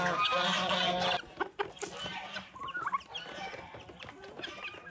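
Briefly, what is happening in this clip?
Mixed farmyard poultry flock of chickens, ducks and guinea fowl calling and clucking over one another.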